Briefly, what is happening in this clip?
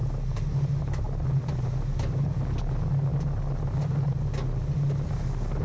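A sport fishing boat's engine runs with a steady low drone, with wind buffeting the microphone.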